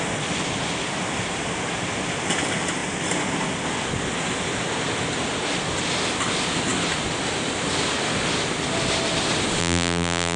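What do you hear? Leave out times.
Hurricane-force wind and driving rain, a steady dense rush of noise with gusts buffeting the microphone.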